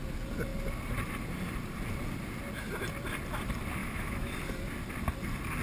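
Wind buffeting the microphone and choppy water lapping at a small boat, a steady rushing noise. There is one faint click near the end.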